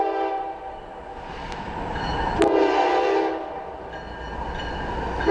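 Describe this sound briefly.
Union Pacific diesel locomotive's air horn sounding a series of long blasts and one short blast as the freight train approaches the grade crossing.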